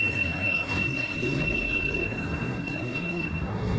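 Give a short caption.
Freight train tank cars rolling past with a steady rumble of wheels on rail.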